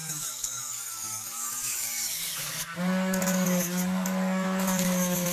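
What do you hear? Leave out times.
A homemade flexible-shaft rotary tool with a small saw disc cutting through PVC pipe.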